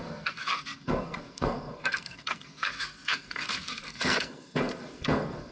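Thick clay roof tiles clacking and scraping against one another as they are lifted from a stack and handed over, a quick irregular run of sharp clinks.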